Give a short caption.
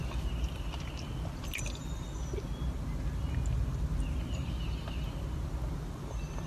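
Drinking from a plastic soda bottle over a low steady hum.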